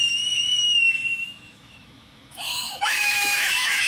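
A thin, high-pitched wavering squeal in a person's voice that fades out about two seconds in, then, after a short pause, a loud, harsh shriek starting about three seconds in.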